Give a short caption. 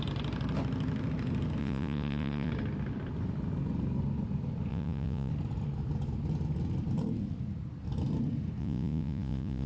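Vehicle engines running and revving, their pitch rising and falling several times.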